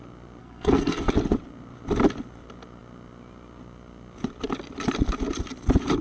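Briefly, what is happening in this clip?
Bluebird nestling scrabbling and flapping in bursts inside the wooden nest box as it climbs to the entrance hole and fledges.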